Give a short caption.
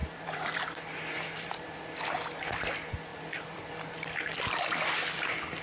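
A hooked small pike splashing and thrashing at the water's surface as it is reeled in to the shore on a spinning rod.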